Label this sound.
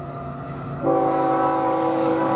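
train horn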